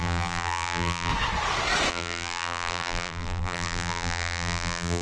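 Losi Super Baja Rey 2.0, a 1/6-scale electric RC truck on 8S power, driving across grass: its sensorless brushless motor whines, rising and falling in pitch with the throttle, over tyre and drivetrain noise.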